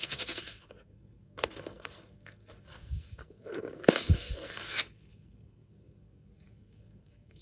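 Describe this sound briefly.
Close-up handling of rubber balloons filled with glitter over slime: scattered rubbing and crackling rustles.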